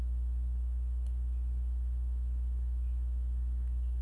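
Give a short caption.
Steady low electrical hum, a constant drone that does not change.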